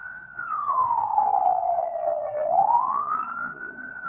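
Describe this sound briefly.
Fire engine siren wailing: a tone that rises quickly.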